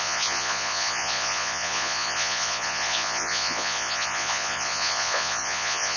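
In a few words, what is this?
insects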